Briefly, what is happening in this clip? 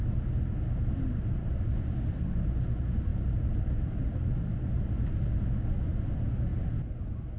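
Steady low rumble of a KTX-EUM electric high-speed train, heard from inside the passenger cabin as it runs into a station.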